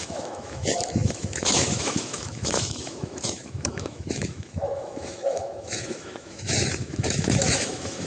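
Footsteps and brush rustling from someone moving quickly through forest undergrowth, in irregular steps and swishes. A faint pitched call sounds briefly near the start and again for about a second midway.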